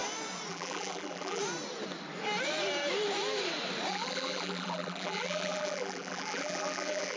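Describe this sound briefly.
Several electric RC off-road buggies racing on a dirt track, their motors whining up and down in pitch in overlapping arcs as they speed up and slow down through the corners.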